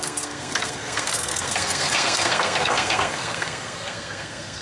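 Keys jangling and clicking in the lock of a glass shop door, with a car passing that swells to its loudest about halfway and then fades.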